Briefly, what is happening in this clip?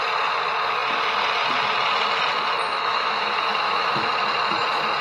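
Steady mechanical whirring hum of a model railway layout in operation.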